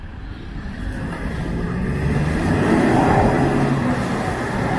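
Kia Sorento SUV's engine pulling under load as it climbs out of a muddy ditch, building up over the first few seconds and then holding loud.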